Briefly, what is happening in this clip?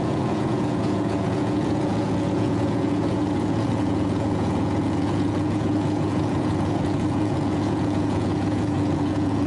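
Tractor's carbureted engine running steadily, its leaking carburetor needle and seat now fixed.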